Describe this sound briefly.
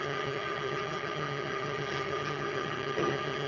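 Motorized drain-cleaning machine running steadily, its coiled spring cable spinning in a blocked drain to clear the clog.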